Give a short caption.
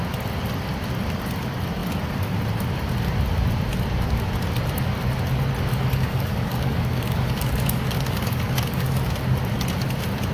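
Steady rain with scattered sharp drop ticks over a continuous low rumble.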